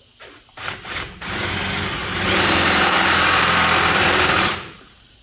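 Electric drill with a larger bit chamfering the edge of a freshly tapped bolt hole in metal. After a few light clicks, the drill starts about a second in, gets louder about a second later as the bit bites, and then stops.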